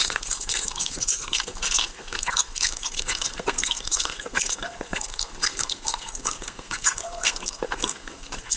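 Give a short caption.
Close-miked chewing of gummy candies.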